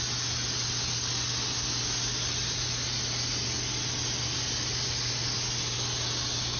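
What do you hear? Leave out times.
Paint spray gun spraying soundproofing paint onto a wall.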